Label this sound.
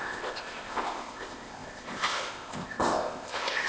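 footsteps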